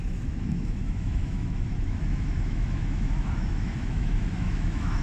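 Low, steady rumble of a diesel railcar's engine at the station platform.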